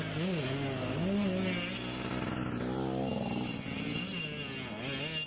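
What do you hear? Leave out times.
Dirt bike engines revving up and down as the bikes climb a snowy track, the pitch rising and falling again and again.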